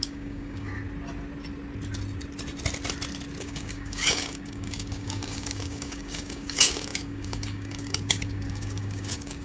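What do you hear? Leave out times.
A utility-knife blade cutting and shaving dried bar soap, with crisp crackles and snaps as curls and small cubes break off.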